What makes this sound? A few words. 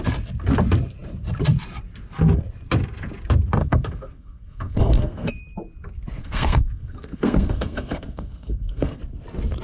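fish splashing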